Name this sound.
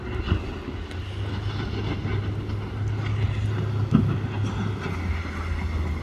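engine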